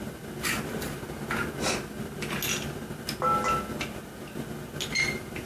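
Scattered faint clicks and taps of a metal garlic press being squeezed over a stainless steel bowl, with one brief metallic ring about three and a half seconds in as it knocks the bowl.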